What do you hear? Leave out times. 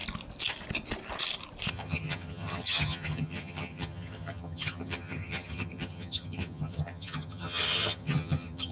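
Close-miked chewing of prawn pad thai (flat rice noodles with bean sprouts): wet smacking mouth sounds with crisp crunches at irregular intervals.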